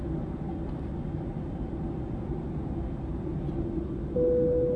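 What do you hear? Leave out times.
Steady cabin noise of a jet airliner in cruise: an even rumble of engine and airflow with a constant low hum.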